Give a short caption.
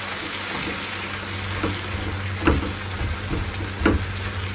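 Chopped tomatoes, chillies and shallots sizzling in oil in a frying pan as a spatula stirs them, a steady hiss with a few short clicks of the spatula against the pan.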